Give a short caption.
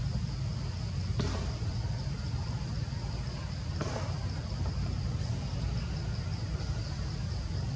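A steady high-pitched drone of forest insects over a low steady background rumble.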